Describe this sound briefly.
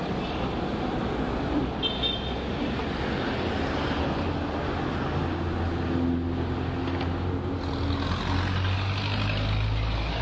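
Motorcycle engine running while riding through city traffic, with cars and a pickup truck passing close by.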